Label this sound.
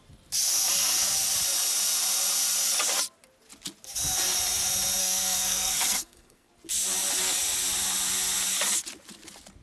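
drill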